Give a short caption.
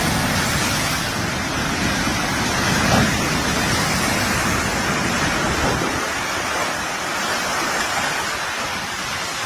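Tsunami floodwater rushing through a street and waves breaking over a seawall, a continuous heavy wash of water with wind rumbling on the microphone.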